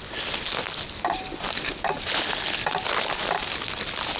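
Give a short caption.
Horses grazing close by: irregular crunching and tearing as they crop and chew dry grass, with rustling as they step through it.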